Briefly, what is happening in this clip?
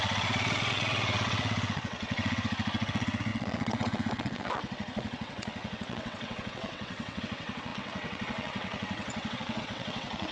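Royal Enfield Himalayan's single-cylinder engine riding a slow loop.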